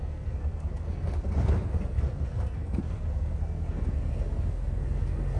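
A vehicle's engine running with a steady low hum while driving over a rough gravel road, with scattered short knocks and rattles from the bumps.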